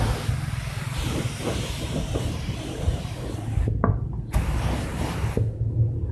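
Aerosol spray can hissing as it sprays clear lacquer: one long burst that stops about three and a half seconds in, a short burst of about a second, then it stops about five seconds in. A low rumble runs underneath.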